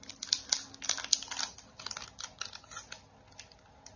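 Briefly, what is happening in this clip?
Crackling and clicking of a plastic sleeve around a bundle of paper banknotes as it is handled and turned.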